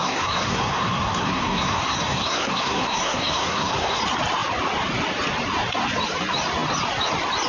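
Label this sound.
bird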